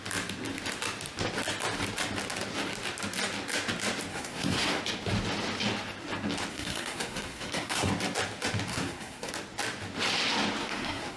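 Irregular clicks and rustles of fingers working a braided hat cord down into place around the crown of a woven campaign hat, with a longer rustle about ten seconds in.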